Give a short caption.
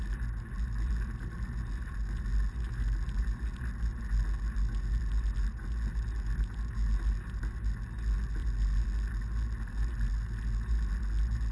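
Steady rumble of a fatbike being ridden over packed snow, heard through a handlebar-mounted action camera: wind on the microphone and the fat tyres rolling, with no break or change.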